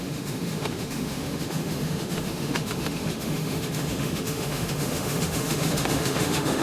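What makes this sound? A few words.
model train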